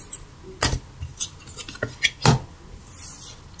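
Tarot cards being handled on a table: a few sharp taps and snaps of the deck and cards, the loudest about two and a half seconds in, and a short soft swish near the end as a card is laid out.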